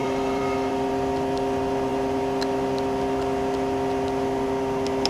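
Miyano BND-34T5 CNC lathe under power, giving a steady hum of several fixed tones, while its parts catcher swings in toward the chuck with a couple of faint clicks.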